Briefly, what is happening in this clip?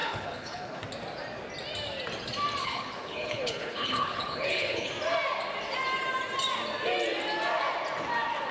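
Basketball game sound on a hardwood court in a large arena: a ball being dribbled and many short sneaker squeaks, over crowd and bench voices.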